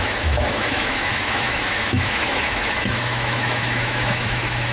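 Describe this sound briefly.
Beef strips and sliced onions frying in melting butter in a nonstick pan with a steady sizzle. A wooden spatula stirs them, now and then knocking against the pan with a sharp click.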